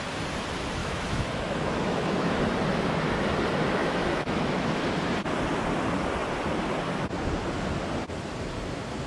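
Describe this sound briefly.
Steady rush of water from a cascading mountain stream and waterfall.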